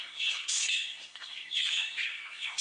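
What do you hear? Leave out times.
Several budgerigars (pet parakeets) chattering without a break: a dense warbling stream of chatter.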